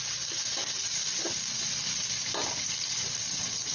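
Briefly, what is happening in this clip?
Chopped onion and garlic sizzling steadily in hot oil in a metal wok, with scattered clicks and scrapes of a spatula stirring against the pan.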